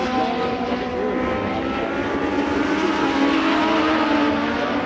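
Several Legends race cars' engines running hard around a short oval, their pitches rising and falling as they lap.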